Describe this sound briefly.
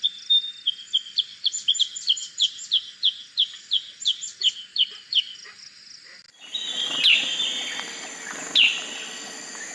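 Black-headed bulbul calls from spliced recordings.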